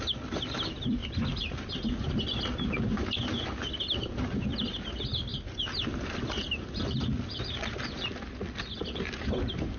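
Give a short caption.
A brood of Wyandotte chicks peeping continuously, with many short, high peeps overlapping, over soft scuffling and light thumps low down as they move about in the wood-shaving bedding.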